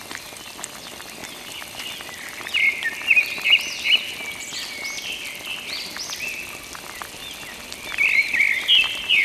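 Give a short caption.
A thin stream of water trickling from a plastic tube onto a toy tractor, a steady soft splashing.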